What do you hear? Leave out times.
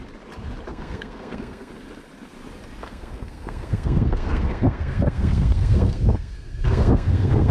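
Wind buffeting a mountain-bike camera's microphone while riding a trail, mixed with tyres crunching and the bike rattling over rough ground.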